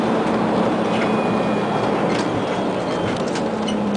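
Scania CN94UA OmniCity articulated city bus heard from inside the passenger cabin while driving: a steady engine hum and road rumble, with a few light rattles and clicks from the body about halfway through.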